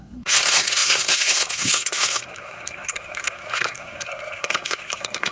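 Large paper plan sheet rustling and crinkling as it is handled and spread flat, for about two seconds, followed by scattered light ticks and a quick run of sharp clicks near the end.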